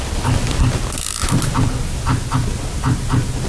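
Soundbrenner Pulse wearable vibrating metronome buzzing faintly in a swing rhythm: triplets with the middle pulse left out, giving repeating pairs of short pulses in a long-short pattern.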